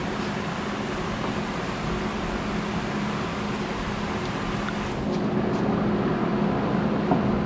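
Steady machine hum, a constant low drone under an even rushing noise, like a running fan or ventilation unit.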